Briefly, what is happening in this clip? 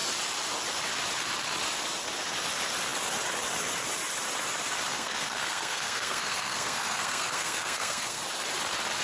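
Cross-country skis gliding in groomed snow tracks: a steady hissing swish of ski bases on snow, swelling a little from time to time.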